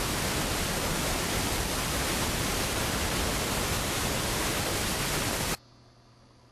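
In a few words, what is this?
static noise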